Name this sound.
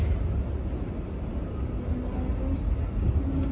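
subway train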